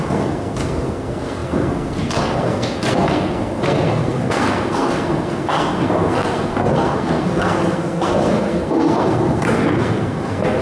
Palais des Archevêques
Captation : ZOOMh4n